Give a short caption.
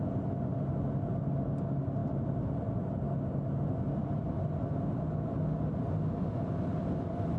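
De Havilland Canada DHC-6 Twin Otter's turboprop engines and propellers droning steadily in cruise, heard inside the cabin as a loud rushing noise with a steady low hum.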